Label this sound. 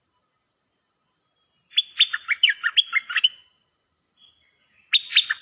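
bulbul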